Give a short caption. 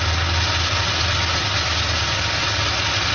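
Kitchen range hood extractor fan running: a steady low hum under an even rush of air.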